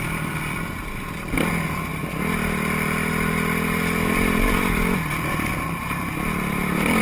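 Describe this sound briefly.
Dirt bike engine running under varying throttle as it climbs a rough, rocky trail, heard close from the bike itself, with occasional clatter and knocks from the rough ground.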